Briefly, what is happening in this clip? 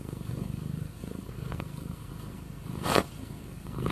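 A domestic cat purring steadily while being stroked on the head.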